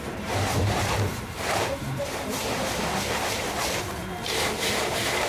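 Hands tossing and rubbing a dry kachcha chiwda mix of puffed rice, beaten rice flakes, roasted chana and peanuts in a steel bowl: repeated rustling, scratchy swishes, one with each stroke.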